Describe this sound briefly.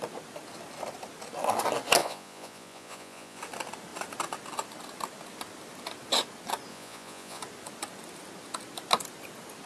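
Hand scissors cutting cardstock: faint, irregular snips and clicks.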